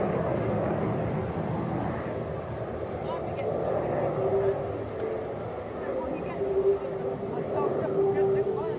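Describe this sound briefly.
Hawker Hunter F58A jet engine heard at a distance.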